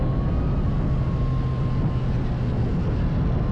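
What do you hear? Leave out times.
Yamaha MT-09 SP's inline-three engine being ridden hard, its revs climbing and dropping several times.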